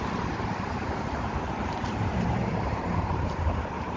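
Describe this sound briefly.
Road traffic on a busy multi-lane street: cars passing with a steady rush of engine and tyre noise.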